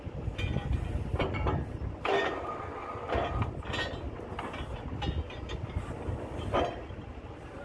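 Truck-mounted borewell drilling rig running with a steady low rumble, with irregular metallic clanks over it; the loudest clank comes a little under two and a half seconds in and rings briefly, and another hard clank comes about six and a half seconds in.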